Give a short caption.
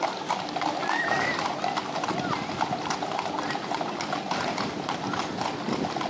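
Horses' hooves clip-clopping on a tarmac road as a mounted procession walks past, many overlapping hoofbeats.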